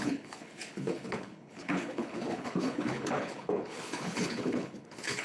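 Cardboard packaging being handled as a boxed toaster is unpacked: rustling and scraping of box flaps and inserts, with a few short knocks scattered through.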